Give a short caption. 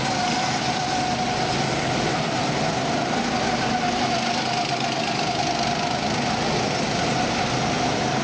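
Several go-kart engines running on a track, a steady drone with one constant tone held throughout.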